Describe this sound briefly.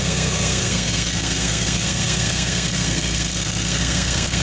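MTD snowblower's small Tecumseh engine running steadily under load, its auger and chute throwing heavy wet snow.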